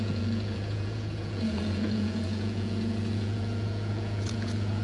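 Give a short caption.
Steady low hum of a motor running, with a slightly higher tone that comes and goes and a few faint clicks.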